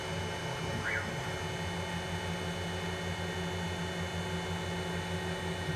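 Grizzly G0704 benchtop CNC mill milling aluminum with an end mill under coolant spray: a steady spindle and cutting sound with a pulsing low hum and a hiss. A short rising-and-falling whine comes about half a second in.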